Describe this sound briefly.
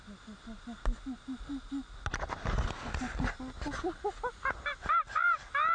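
A man's voice hooting a string of short 'oo' calls that climb steadily in pitch, from low up to a high falsetto, the notes getting longer as they rise.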